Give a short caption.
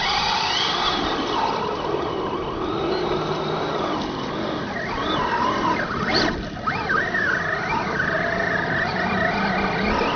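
Electric motor of a large 6x6 RC truck whining, its pitch rising and falling with the throttle as it drives through mud and water, over a rough wash of noise.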